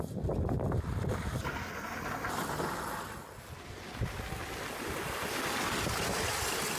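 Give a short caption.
Modified Power Wheels ride-on toy car driving and skidding on loose dirt and gravel: its plastic wheels scrabble and crunch while its electric motor runs.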